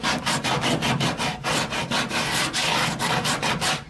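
Hand sanding block with 100-grit sandpaper scraping back and forth over hardened body filler on a truck's sheet-metal corner panel, in quick even strokes about five a second. It stops near the end.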